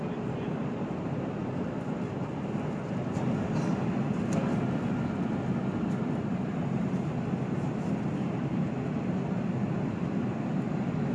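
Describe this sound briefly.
Steady rushing noise of an airliner cabin, with a few light clicks scattered through as the metal lap-belt buckle is handled and latched.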